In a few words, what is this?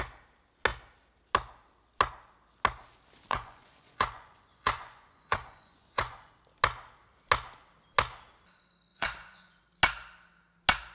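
axe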